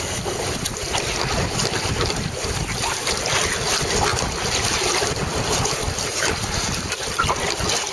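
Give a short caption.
Wind buffeting the microphone over water rushing and splashing along the hull of a sea kayak under sail in choppy water.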